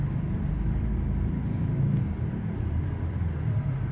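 A steady low rumble, with no distinct events.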